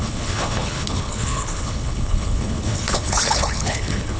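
A sharp click, then a short splash of water about three seconds in, over a steady low rumble.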